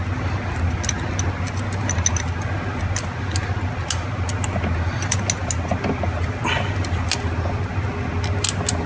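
Scattered metallic clicks and jingles of a seat belt's lower anchor hardware (plate, long bolt and washer) being worked apart by hand, over a low steady hum.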